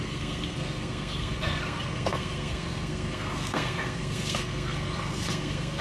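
Meat cleaver chopping a raw pork leg on a wooden chopping board: a few sharp knocks, the loudest a little past halfway. Chickens cluck in the background.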